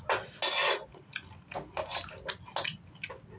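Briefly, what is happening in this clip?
Metal spoon scraping and clinking against a black wok as the last noodles are scooped up, with chewing between the strokes.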